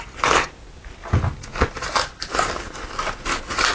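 Packaging crinkling and rustling in irregular bursts as the closet-rod bracket hardware is taken out of it, with two low knocks about one and a half seconds in.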